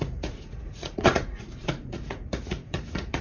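A tarot deck being shuffled by hand: a rapid, irregular crackle of cards riffling and slapping together, with one louder snap about a second in.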